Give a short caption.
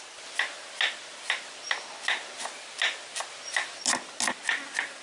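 Kitchen knife slicing shallots on a round wooden chopping board.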